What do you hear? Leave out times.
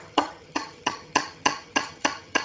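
A knife blade knocking against a glass baking dish as it cuts through lasagna.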